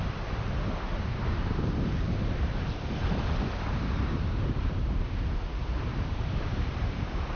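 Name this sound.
wind and surf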